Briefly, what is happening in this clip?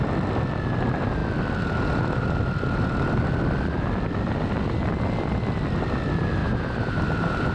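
RC airplane in flight, heard from on board: a steady rush of air over the airframe.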